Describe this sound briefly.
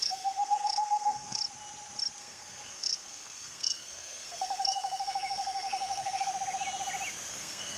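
Owl hooting.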